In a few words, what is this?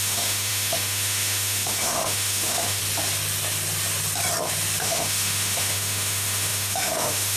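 frying food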